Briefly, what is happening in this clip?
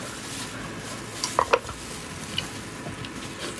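Plastic-gloved hands handling a cooked sea snail (conch) shell.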